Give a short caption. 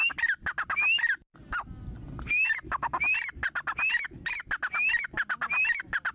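Grey francolin (teetar) calling loudly.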